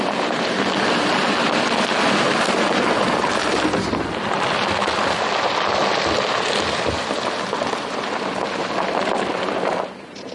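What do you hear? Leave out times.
Tyres of a 2019 Porsche Cayenne Turbo rolling over a loose gravel track: a crunching hiss full of small stone pops and crackles.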